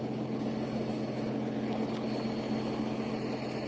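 Vehicle engine running steadily, an even low hum with a faint high whine above it.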